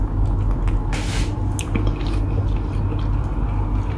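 A metal spoon working soft hazelnut cocoa spread in a glass jar: a short scrape about a second in and scattered small clicks, over a steady low hum.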